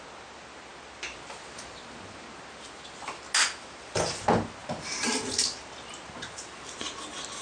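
Toiletries being handled at a bathroom vanity: one sharp click about three and a half seconds in, then a second or so of clattering and rubbing. Near the end, faint scrubbing of teeth being brushed begins.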